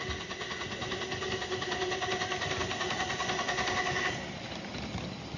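Miniature steam locomotive working past, its exhaust beats coming rapid and even, with a steady high tone running with them; both cut off abruptly about four seconds in.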